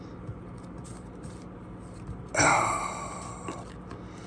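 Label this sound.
card pack wrapper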